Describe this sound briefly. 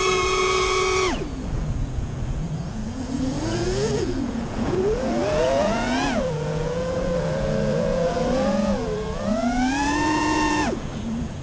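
FPV racing quadcopter's four T-Motor LF40 2305 2450kv brushless motors spinning HQProp Ethix S3 propellers.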